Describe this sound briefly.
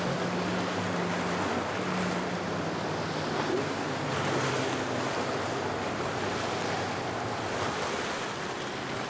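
Motorboat engines running as boats pass at speed: a steady low drone over the sound of wake and surf, with wind noise on the microphone.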